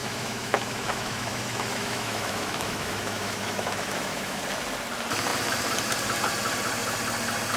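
The 5.3-litre V8 of a Chevrolet Silverado 1500 running at a slow crawl while towing a travel trailer, a steady low engine hum that grows slightly louder and brighter about halfway through as the truck comes close.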